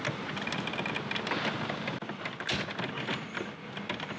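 Scattered small clicks and knocks of Volkswagen Passat interior parts being handled and worked on, with one sharper click about two and a half seconds in.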